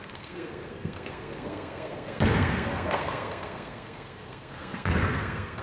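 A basketball bouncing on an indoor court: a few heavy thuds that echo through the hall, the first about two seconds in and two more close together near the end.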